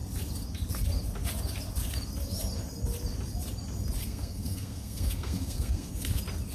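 Outdoor ambience: a steady low rumble with many light ticks, and faint bird calls.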